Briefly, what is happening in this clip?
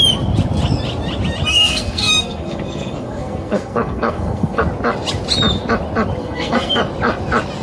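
Ducks quacking in short quick runs of calls, again and again.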